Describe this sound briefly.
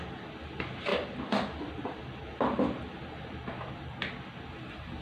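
Scattered light clicks and knocks of kitchen utensils and containers being handled while seasoning the dish, about eight in all.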